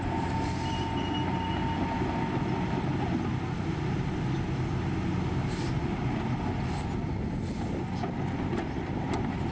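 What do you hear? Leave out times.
Heavy diesel construction machinery running steadily, a dense low engine drone with thin high metallic squeals and sharp clicks now and then.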